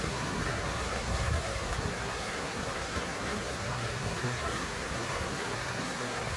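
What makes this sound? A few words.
running water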